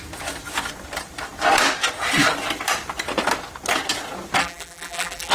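Plastic retaining clips of a CoolerMaster CM690 II case's front panel being pried up by hand: a few sharp plastic clicks amid scraping and rustling, the loudest about two seconds in.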